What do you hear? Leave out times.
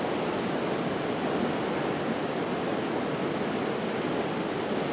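Ocean surf washing in over rocks, a steady rushing hiss.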